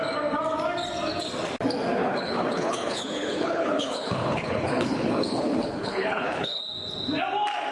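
Live court sound in a large gym: a basketball bouncing on the hardwood floor, with players' voices calling out over it.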